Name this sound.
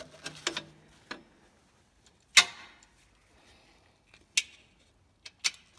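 ratchet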